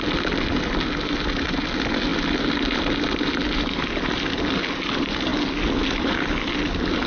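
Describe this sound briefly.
Bicycle tyres rolling over a gravel forest path: a steady crackling rustle with many small clicks of grit.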